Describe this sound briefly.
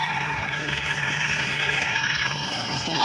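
Escorts backhoe loader's diesel engine running steadily.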